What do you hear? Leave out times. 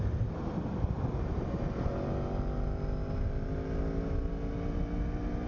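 2018 Aprilia RSV4 RR's V4 engine accelerating at highway speed, its pitch climbing slowly.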